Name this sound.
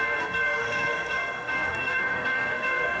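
crossing bell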